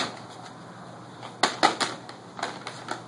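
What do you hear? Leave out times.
Plastic dog-treat bags crinkling and rustling in irregular bursts as a Yorkie noses and tugs at them and at a cloth stocking, with quieter gaps between the bursts.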